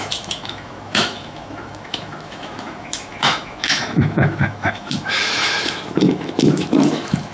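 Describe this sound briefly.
Plastic film and tape wrapping on a parcel crinkling and rustling as hands grip and work at it, with irregular clicks and scrapes in scattered bursts and quiet gaps between.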